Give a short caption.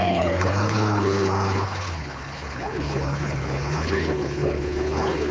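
Engine of a small open trials buggy pulling steadily up a steep muddy hill climb.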